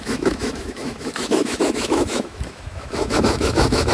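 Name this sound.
scraping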